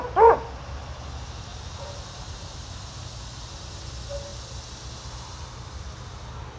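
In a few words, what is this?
dog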